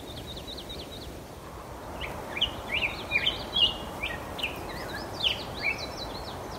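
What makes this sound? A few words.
birds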